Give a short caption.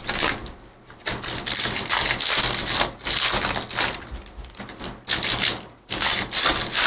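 Foil trading-card pack wrappers being torn open and crinkled by hand, in repeated short bursts of rustling, with cards slid and flicked against each other in between.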